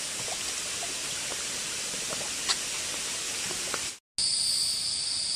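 Soft outdoor background with a few faint taps of flip-flop footsteps on wooden bridge planks. After a brief dropout near the end, a steady high-pitched insect chorus takes over.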